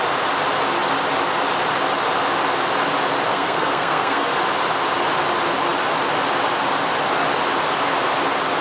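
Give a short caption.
Steady rushing and churning of water surging into a canal lock chamber as it floods.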